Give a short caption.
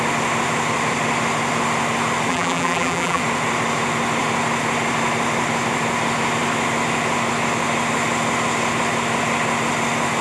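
Diesel engine of a stationary passenger train running at idle: a steady, even hum at one constant pitch.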